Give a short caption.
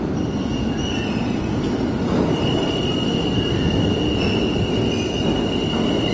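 R160 New York City subway train pulling into the station: a steady rumble of wheels on rail.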